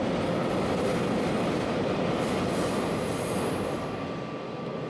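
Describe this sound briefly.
Freight train passing, with steady wheel-on-rail noise from its wagons.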